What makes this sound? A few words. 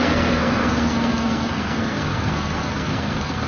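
road traffic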